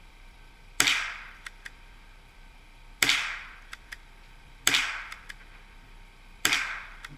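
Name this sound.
rifle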